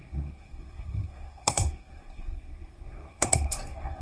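Computer mouse clicking over near silence: a pair of clicks just under two seconds in and a quick run of clicks near the end.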